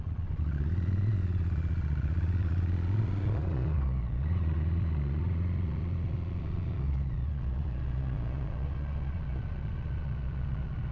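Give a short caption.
Triumph Street Twin's 900 cc parallel-twin engine and exhaust under way.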